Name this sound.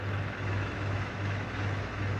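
machine hum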